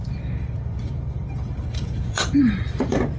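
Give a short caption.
Wire cutters snapping through the wire stem of an artificial flower.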